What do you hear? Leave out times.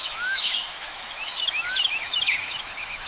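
Many songbirds singing and chirping outdoors, with short calls overlapping throughout.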